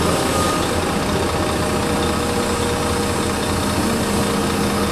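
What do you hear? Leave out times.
Heavy truck engine running steadily at a construction site, with a vehicle's reversing alarm beeping at an even pace.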